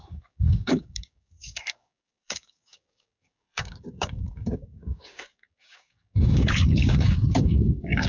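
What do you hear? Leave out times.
Oyster and mussel shells clicking, crunching and scraping as they are picked and handled, in irregular bursts with short pauses.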